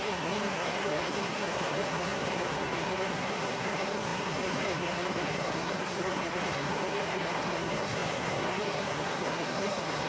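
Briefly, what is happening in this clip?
Hand-held propane torch burning with a steady, loud hiss while heating cast aluminum for aluminum soldering.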